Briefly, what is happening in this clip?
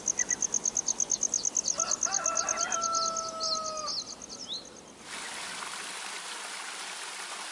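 Rural ambience fading in.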